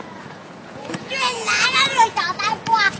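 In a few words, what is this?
children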